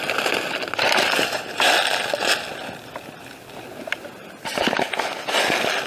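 Footsteps crunching through dry leaves, dead bracken and twigs, with crackling and rustling at each step, roughly one a second. The steps go quieter for a moment midway, then pick up again.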